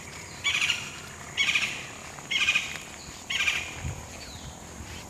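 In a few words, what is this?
bird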